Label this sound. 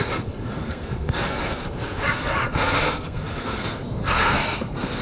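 breathing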